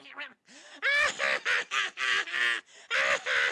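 Cackling, chattering creature voice given to the Leprocaun: loud, rapidly warbling calls in several bursts, one rising in pitch about half a second in and another burst near the end.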